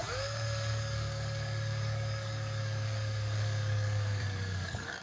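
Electric drill running a freshly sharpened twist bit through a sheet-metal channel: the motor spins up about a quarter second in to a steady whine over a low hum, then cuts off about five seconds in.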